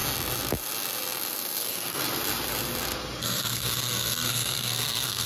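MIG welder arc welding steel race-car chassis tubing: the steady, dense crackle of the arc and spatter, with a single sharp click about half a second in.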